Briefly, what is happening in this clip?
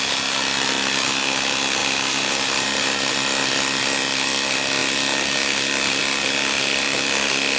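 Ryobi P262 18V brushless mid-range impact wrench, on speed 3 in forward, hammering steadily without a break as it drives a long lag screw into a solid wood log round.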